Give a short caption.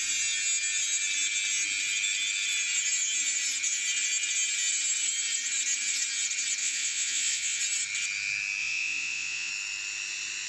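Hand-held Mannesmann 130 W rotary tool with a small cutting disc running at high speed and grinding at the edge of a motorcycle engine's metal side casing, a steady high whine.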